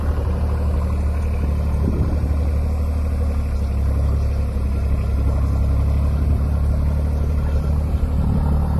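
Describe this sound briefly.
ACE DI-450 tractor's diesel engine running steadily under load while pulling a mouldboard plough through dry soil.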